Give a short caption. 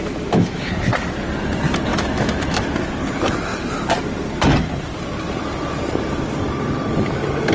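A car's hood being released and lifted open: a handful of separate sharp clicks and knocks.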